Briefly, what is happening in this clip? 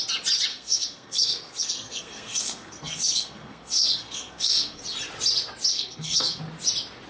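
Sparrows chirping at a nest box.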